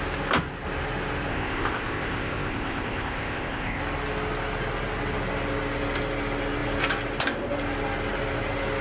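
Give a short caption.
Sharp metal clanks from heavy-truck air-brake shoes being fitted onto the axle's brake assembly.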